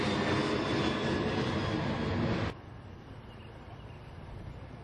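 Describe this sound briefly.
Boeing 737 jetliners' CFM56 turbofans at takeoff power. The first jet passes close overhead while climbing, loud.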